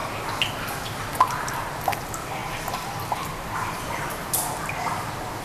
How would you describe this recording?
In an underground mine, sound of water spilled in the slope, and drops in a puddle.